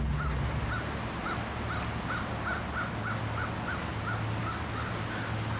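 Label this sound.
bird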